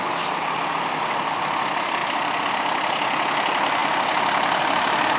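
Diesel fire engine rolling slowly past at close range, its engine running and growing steadily louder as it nears, with a short air-brake hiss about half a second in.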